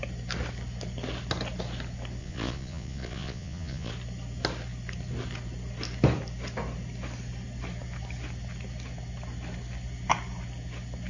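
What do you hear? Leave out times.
A baby gumming and sucking on a baby snack stick: soft wet mouth smacks, sucks and small crunches, scattered irregularly, with a few sharper clicks, over a low steady hum.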